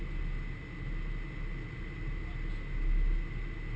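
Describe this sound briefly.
Steady flight-deck noise of a Gulfstream G550 business jet climbing out after take-off: a rush of air and engine drone over a low rumble that swells and fades, with a thin steady high tone running through it.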